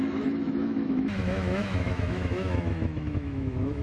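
Snowmobile engines running, their pitch wavering and then slowly sinking, over a low rumble of wind on the microphone. The sound shifts abruptly about a second in.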